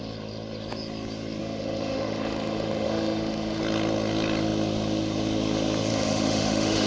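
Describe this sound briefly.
Modified Yasuka 500 racing-boat engine running hard at a steady pitch, growing louder as the boat comes nearer.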